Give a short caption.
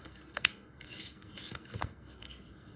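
Clear plastic cover and fabric journal cover being handled and slipped apart.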